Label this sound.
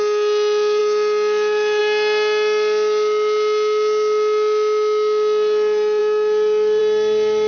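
siren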